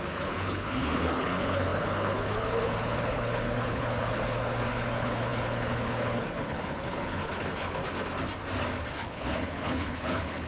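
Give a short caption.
Mega truck's engine running loudly, its pitch rising and falling.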